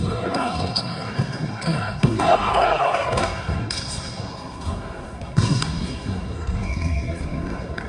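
Indoor volleyball in a gym: a few sharp thumps of the ball being hit and landing, shoe squeaks on the hardwood floor, and players calling out, with one loud shout about two and a half seconds in, all echoing in the large hall.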